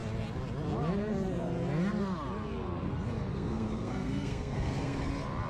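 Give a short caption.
Motocross dirt bike engines revving up and down as the bikes ride the track, the pitch rising and falling again and again with the throttle.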